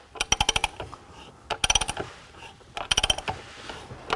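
Ratchet wrench clicking in four short runs of rapid clicks, a little over a second apart, as a bolt is tightened into a T-nut in soft pine, drawing the T-nut down into the wood.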